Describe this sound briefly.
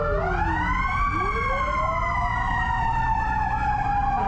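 Fire truck sirens wailing from inside the cab of a responding fire engine. Several siren tones rise and fall over one another, with a steady low engine drone underneath.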